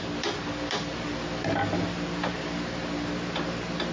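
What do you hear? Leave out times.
Steel Allen key clinking against a metal lathe chuck and its mounting bolts while the bolts are loosened a partial turn at a time.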